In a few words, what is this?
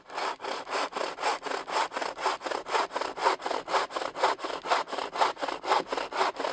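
saw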